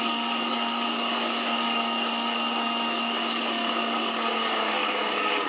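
Electric mixer grinder with a stainless-steel jar running at full speed, blending a liquid drink: a loud, steady motor whine with churning. Near the end it is switched off and the whine dies away.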